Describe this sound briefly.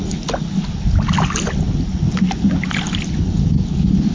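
Kayak paddle strokes in calm river water.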